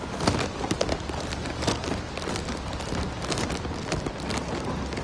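Footsteps on a hard station floor, a run of irregular clicks and knocks, over a steady low hum.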